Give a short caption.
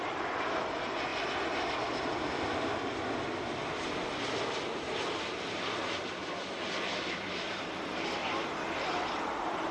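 Airbus A350 jet engines (Rolls-Royce Trent XWB turbofans), loud and steady.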